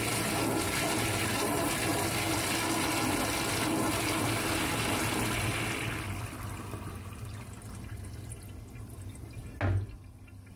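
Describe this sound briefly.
Crane Walton toilet flushed by its wall-mounted flushometer valve.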